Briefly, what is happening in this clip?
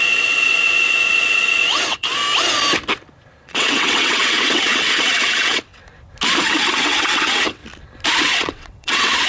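Cordless drill driving a 1.5-inch hole saw through a cast iron well cap.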